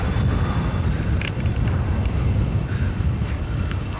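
Steady low wind rumble with no speech over it.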